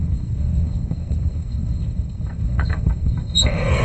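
Marker writing on a glass board: faint short squeaks and taps as the letters are drawn, more of them in the second half, over a low steady hum.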